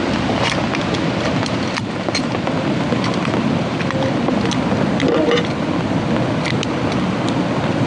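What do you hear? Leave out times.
Small clicks, taps and rattles from a small metal camping lantern being handled over an aluminium folding table.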